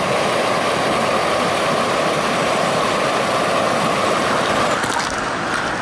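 Flowing creek water, a steady rush that drops away about four and a half seconds in.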